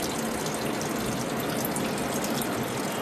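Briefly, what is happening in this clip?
Spring water seeping out of a moss-covered rock wall and falling as many small drips and trickles, a steady patter of water over a soft splashing hiss.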